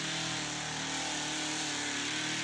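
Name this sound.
truck engine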